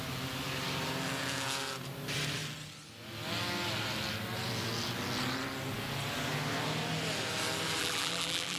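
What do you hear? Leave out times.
Several front-wheel-drive ecostock race cars' engines running together as the field circles a dirt oval, many engine notes layered over steady tyre and track noise.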